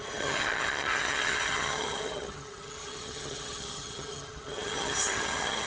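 Shitali (cooling) yogic breathing: two long, soft, hissing inhales drawn through a rolled tongue, about four seconds apart.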